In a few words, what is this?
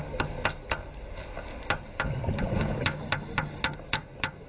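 metal tapping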